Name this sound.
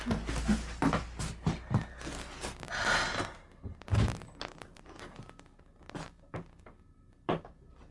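door and footsteps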